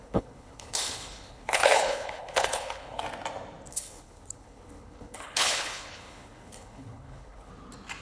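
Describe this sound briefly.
Hard plastic clicks, knocks and scrapes as the battery cover on the underside of a plastic coin bank is unclipped, pulled off and handled.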